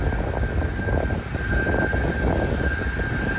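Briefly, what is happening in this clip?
Boeing 787 jet engines running on the runway: a steady high whine over a continuous low rumble.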